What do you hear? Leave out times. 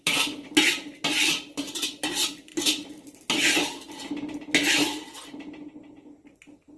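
A metal spatula scraping around the inside of a wok in short repeated strokes, scooping up the last fried noodles.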